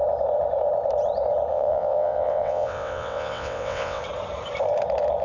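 Electric drive motors and gearboxes of a Huina 1569 RC toy bulldozer running with a steady mechanical whir as it drives and turns. About two and a half seconds in, the sound changes for about two seconds to a harsher, rattly grinding, then the steady whir returns.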